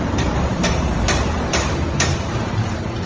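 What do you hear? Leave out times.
City street traffic noise, a steady rumble of passing vehicles.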